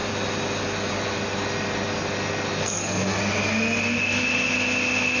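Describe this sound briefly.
NORTE VS 500 Speed vertical machining center running, a high machine whine over a steady mechanical hiss.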